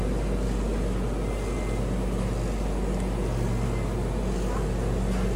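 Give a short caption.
Steady low hum of supermarket refrigerated display cases and ventilation.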